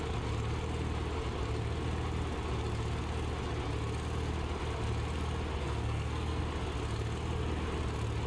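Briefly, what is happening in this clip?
An engine idling steadily, with an even low hum.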